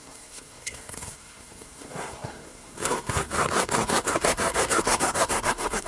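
Small hand saw cutting a shallow marking groove into a short wooden log, in rapid short even strokes that start about two and a half seconds in. Before that, a few faint knocks of the wood being handled.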